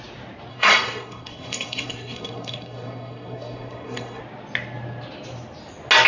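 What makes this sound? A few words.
airsoft shell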